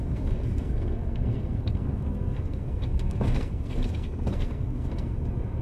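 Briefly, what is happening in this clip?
Car interior road noise while driving: a steady low rumble of engine and tyres.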